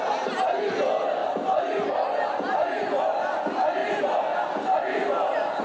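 Large crowd chanting and shouting together, loud and continuous, many voices overlapping.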